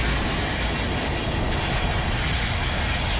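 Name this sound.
traffic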